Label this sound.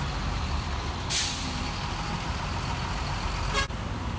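road traffic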